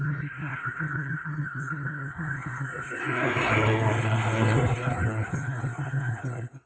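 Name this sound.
diesel locomotive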